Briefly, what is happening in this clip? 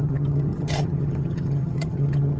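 A car's engine and tyre noise heard from inside the cabin while driving at a steady speed.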